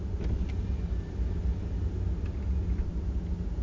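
A vehicle's engine idling, heard from inside the stopped cab as a steady low rumble, with a few faint clicks.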